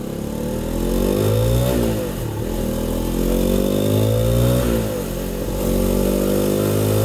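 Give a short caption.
The stock exhaust of a 2021 Honda CB125R, its single-cylinder 125 cc engine being revved.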